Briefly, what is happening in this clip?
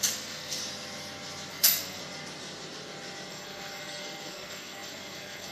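Steady hum and whir of running laboratory machinery.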